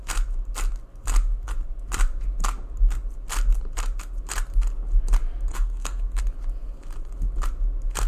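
A 3x3 speed cube being turned quickly by hand: sharp plastic clacks of the layers snapping round, coming a few half a second in uneven runs of turns.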